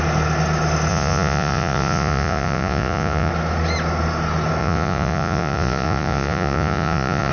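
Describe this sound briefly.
Heavy excavators' diesel engines running steadily.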